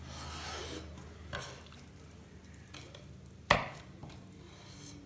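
Kitchen knife slicing soft roasted red peppers on a bamboo cutting board: quiet slicing and rustling, with one sharp knock of the blade on the board about three and a half seconds in.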